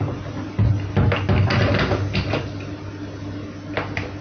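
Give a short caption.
Scattered clicks and knocks of hard plastic as the grey plastic motor head of a Morgan 3-in-1 vacuum cleaner is handled and turned over.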